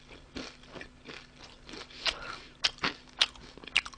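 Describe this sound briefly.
Crunching and chewing on Honey Butter potato chips, a string of short crisp crunches, with the foil snack bag crinkling as a hand reaches in for more.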